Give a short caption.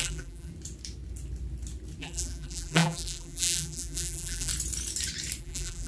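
Silicone spatula stirring wet glitter slime in a glass baking dish: a string of small sticky, squelchy clicks and scrapes, with a few louder knocks against the glass.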